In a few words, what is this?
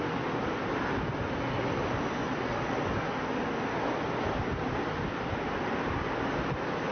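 background noise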